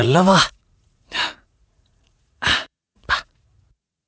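A man's voice calls out a drawn-out "vaa" ("come"), followed by three short, breathy sighs: one about one and a half seconds in and two close together near the end.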